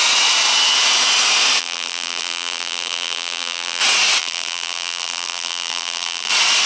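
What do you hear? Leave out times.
Hitachi electric tapping drill running free with no load, a steady motor whine over hiss, while its speed dial is turned up toward the top setting.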